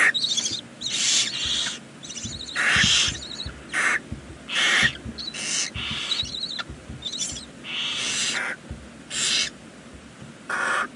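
Barn owl chicks giving their harsh, hissing snore calls, the begging call of barn owl nestlings: about a dozen short rasping calls, roughly one a second at irregular gaps.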